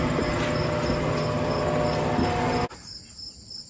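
Crickets chirping steadily in an even, pulsed rhythm, over a steady low hum that cuts off abruptly about three seconds in, leaving only the faint chirping.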